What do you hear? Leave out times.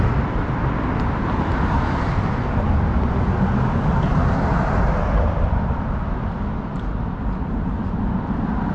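Street traffic.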